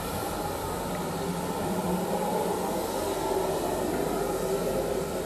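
Steady, even hiss of steam from locomotives standing in the yard.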